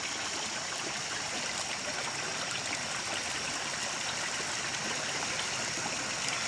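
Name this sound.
stream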